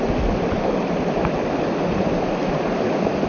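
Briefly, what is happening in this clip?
The water of a small mountain stream running steadily.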